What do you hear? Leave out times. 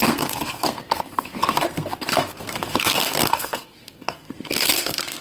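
Cardboard blind box being opened, with scattered clicks and scrapes.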